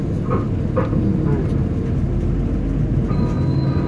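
Steady low road rumble heard inside the cabin of a moving vehicle, with no breaks or changes in pace.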